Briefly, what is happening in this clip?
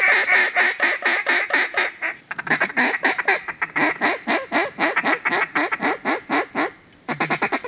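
Hand-blown duck call.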